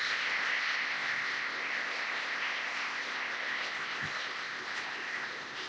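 Concert hall audience applauding steadily, a dense even clatter of many hands, heard on an old cassette tape recording.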